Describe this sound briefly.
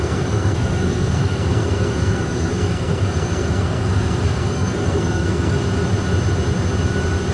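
Steady cockpit noise of an Airbus A320 flight simulator on final approach: a continuous low rumble of simulated engine and airflow noise, with a few faint steady high-pitched tones above it.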